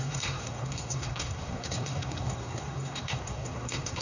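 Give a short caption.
Oil heating in a nonstick frying pan, with scattered light clicks and clinks of kitchenware, a few of them sharper, over a steady low hum.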